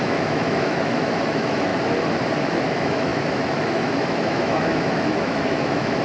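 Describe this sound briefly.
Steady rumble and hum inside a Bombardier Innovia APM 100 automated people-mover car.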